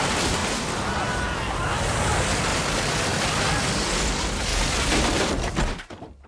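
Loud, rushing wind noise of a tornado, with faint voices mixed into it. It cuts off suddenly about six seconds in.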